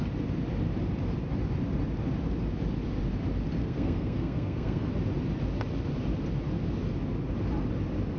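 Steady low roar inside the cabin of an Airbus A320 in flight, heard from a window seat over the wing: engine and airflow noise, even and unbroken.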